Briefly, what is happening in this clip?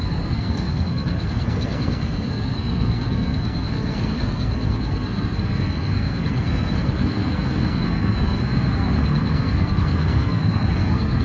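Steady outdoor background noise, mostly a low rumble, with a thin, continuous high-pitched tone running through it.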